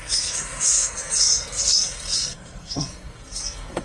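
High-pitched squeaking from a passing loaded autorack freight train, in short bursts about twice a second. The squeaks fade about two and a half seconds in, leaving a few fainter ones.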